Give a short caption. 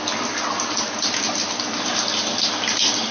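Water spraying from a handheld shower head held in a small child's hands: a steady hiss with irregular splashes.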